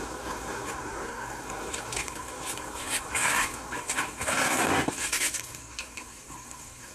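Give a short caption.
Metal wrench clicking and clinking on the cylinder-head bolts of a Honda motorcycle engine as they are undone, in scattered sharp clicks.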